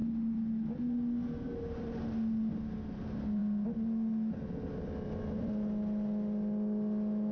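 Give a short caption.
Kawasaki ZX-10R's inline-four engine running steadily at highway cruising speed, heard from the rider's seat over wind rush.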